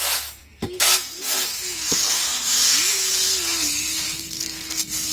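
Raw rice grains rustling and sliding across a woven bamboo winnowing tray as it is shaken and the grains are spread by hand: a couple of short swishes, then a longer hiss about three to four seconds in. A faint wavering tone runs underneath.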